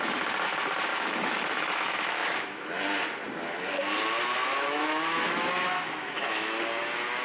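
Nissan 240SX rally car's engine running, heard from inside the car, with its note rising and bending from about halfway through as the car moves up in the queue.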